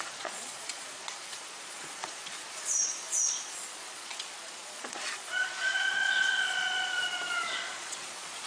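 A rooster crowing once, a single long call of about two seconds starting a little past halfway. Before it come two short high chirps and scattered light clicks.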